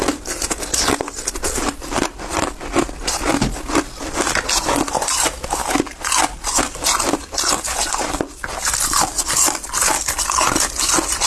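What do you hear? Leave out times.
Crushed ice being bitten and crunched in the mouth, close to the microphone: a dense, irregular run of crisp crunches. At times the crackle of ice being crumbled in gloved hands and scooped with a spoon.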